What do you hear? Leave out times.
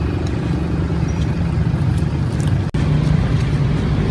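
Steady low rumbling background noise.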